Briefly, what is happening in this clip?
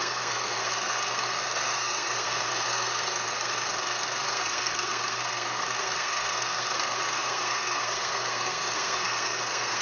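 Film projector running: a steady hiss with a low hum and a faint high tone that hold unchanged throughout.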